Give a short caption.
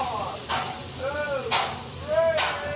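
Food sizzling on a teppanyaki hotplate.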